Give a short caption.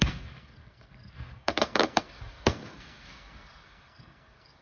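Daytime aerial fireworks canister shells bursting overhead: about a dozen sharp booms at irregular intervals, several in quick clusters, each trailing an echoing low rumble.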